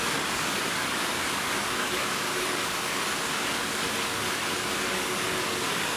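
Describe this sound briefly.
Christ Genius rollover car wash gantry at work: water spraying and brushes spinning against a car. It makes a steady rushing hiss with a faint steady hum underneath.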